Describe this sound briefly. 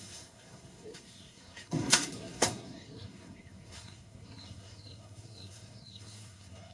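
Sharp knocks from the shovel and the steel hollow-block mold.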